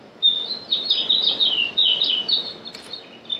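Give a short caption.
Recorded birdsong played as a stage sound cue: many small birds chirping and twittering in quick high runs, nearly without a break.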